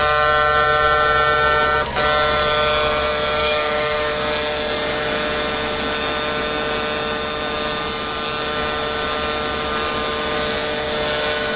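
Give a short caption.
AC TIG welding arc from a Miller Multimatic 220 AC/DC on quarter-inch aluminum at about 210 amps, near the machine's maximum output: a steady, evenly pitched electric buzz.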